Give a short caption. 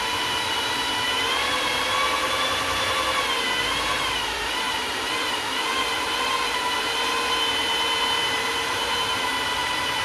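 Corded electric drill with a paddle mixer stirring emulsion paint in a bucket.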